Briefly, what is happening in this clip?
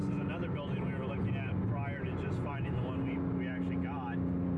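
Porsche Cayman S flat-six engine heard from inside the cabin.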